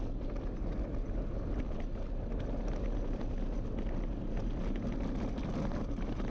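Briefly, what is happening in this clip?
Mountain bike riding along a rough dirt track, heard from a camera on the rider or bike: a steady rumble of wind on the microphone.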